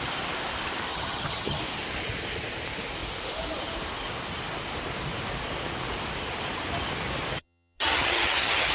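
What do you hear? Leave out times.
Steady rush of a waterfall and creek water over rock.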